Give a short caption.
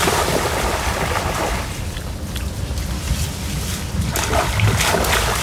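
Steady rain falling, with a low rumble underneath.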